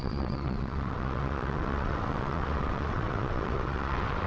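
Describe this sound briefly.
Steady road and engine noise of a car driving down a mountain road.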